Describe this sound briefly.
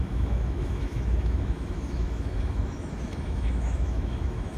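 Ballpark ambience with a steady low wind rumble on the microphone and faint distant voices.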